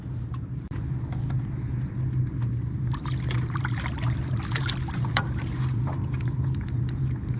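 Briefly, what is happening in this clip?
Steady low drone of a motorboat engine running in the channel.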